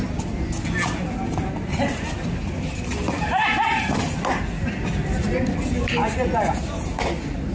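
Kabaddi players and onlookers shouting during a raid over a steady murmur of crowd noise. The loudest shouts come about halfway through and again near the end. There are a few sharp cracks, the strongest a single crack just before the end.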